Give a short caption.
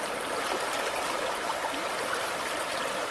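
Shallow forest stream babbling over rocks and pebbles, a steady rush of running water.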